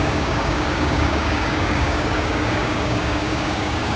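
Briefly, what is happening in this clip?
Steady rush of air with a low rumble, the sound of a spray booth's ventilation and a compressed-air spray gun.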